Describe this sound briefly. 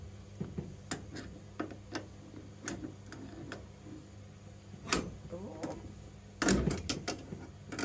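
Scattered metal clicks and knocks of an adjustable wrench gripping and turning a brass compression nut on a copper pipe, tightening a joint that is feared to leak, over a steady low hum.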